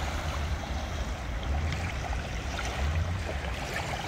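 Outdoor background noise at the harbour's edge: a low, uneven rumble under a faint even hiss, with no distinct events.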